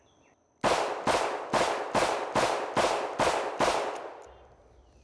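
Armscor AL22M .22 Magnum revolver fired rapidly double action: eight shots about half a second apart, starting about half a second in, each trailing off in echo.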